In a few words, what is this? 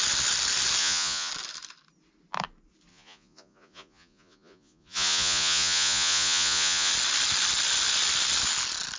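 power ratchet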